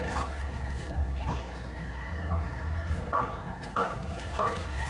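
Short, repeated animal calls. Faint higher calls come early on, then four short loud calls follow in the second half, about two-thirds of a second apart.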